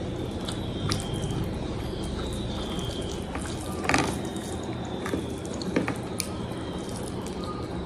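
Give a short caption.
Close-up eating sounds of chicken biryani eaten by hand: chewing and mouth noises with a few sharp crunches, which fit bites of raw onion, over a steady low background hum.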